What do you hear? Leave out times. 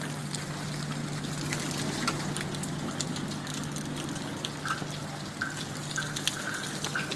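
Steady rain falling, with many sharp drops striking nearby surfaces and water trickling.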